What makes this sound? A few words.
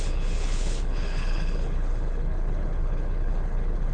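breathing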